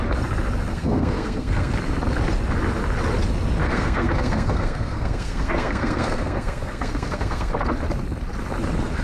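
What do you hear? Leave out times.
Wind rushing over an action camera's microphone as an enduro mountain bike descends a dirt trail at speed, with tyres rolling on dirt and the bike's chain and suspension clattering over bumps in frequent short knocks.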